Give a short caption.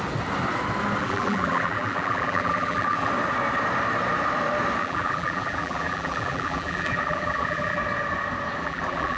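Oslo street trams running on their rails.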